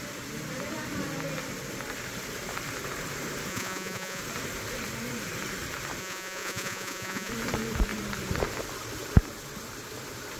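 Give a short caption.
Stream water rushing steadily down a rocky gorge bed, with indistinct voices.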